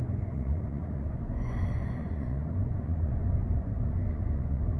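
Steady low background hum, with a brief faint high-pitched sound about one and a half seconds in.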